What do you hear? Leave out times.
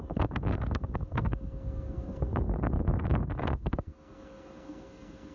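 Fabric rustling and rubbing right against the microphone, full of crackles, like a duvet being moved.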